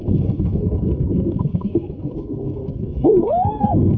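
Underwater audio of a scuba dive: a steady low rumble of water and bubbling. About three seconds in, a muffled voice-like hoot rises and falls in pitch, a diver exclaiming into the regulator.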